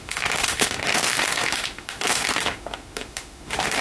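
Clear plastic squishy packaging crinkling as hands handle it, in several bursts with short pauses.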